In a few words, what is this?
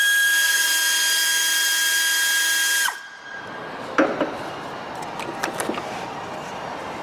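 power driver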